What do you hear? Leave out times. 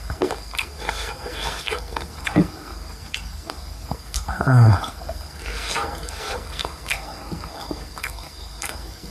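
A person biting and chewing crisp food close to the microphone, with many sharp crunches.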